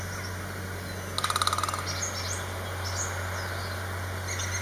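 Male great spotted woodpecker drumming: one rapid roll of strikes, about half a second long, around one and a half seconds in. It is his call to the female, made loud by striking a small branch. Faint bird chirps follow over a steady low hum.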